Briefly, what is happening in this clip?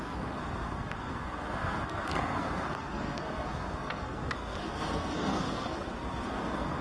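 Sea surf washing against the rocky shore, with wind rumbling on the microphone and a few short clicks scattered through.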